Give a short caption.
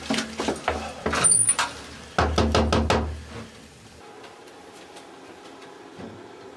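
Knocking on a front door: a long run of raps and thuds.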